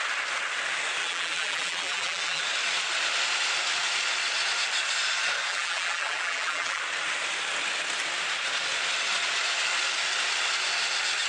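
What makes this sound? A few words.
toy train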